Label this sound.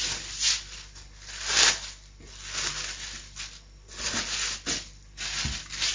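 plastic wrap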